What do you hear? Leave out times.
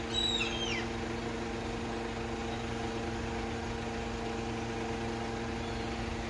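Mercedes Sprinter 513's diesel engine idling steadily with an even hum.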